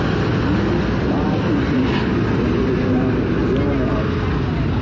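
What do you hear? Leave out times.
A field of dirt-track modified race cars' V8 engines running at racing speed: a loud, continuous drone whose pitch rises and falls as the cars pass and get on and off the throttle.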